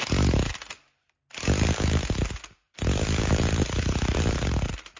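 Impact wrench hammering on the screw of a ball joint press in three bursts, the last and longest about two seconds, to force a seized wrist pin out of the piston.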